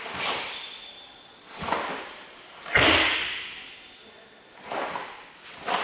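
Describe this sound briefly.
A karateka's sharp, sudden movements through the Passai kata: about eleven quick snaps of the cotton gi and thuds of bare feet on the tatami as strikes and stances land.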